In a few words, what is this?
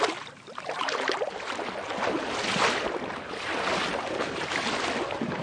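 water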